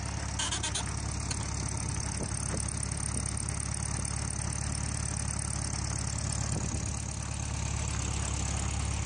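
1973 VW Beetle's air-cooled flat-four engine idling steadily, with a brief click about half a second in.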